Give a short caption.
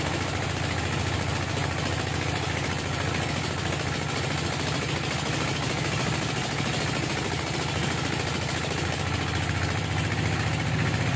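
Sawmill band saw running steadily while its blade rips lengthwise through a teak log.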